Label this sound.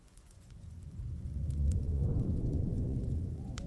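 thunder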